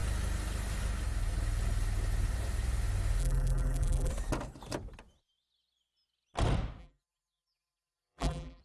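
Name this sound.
car door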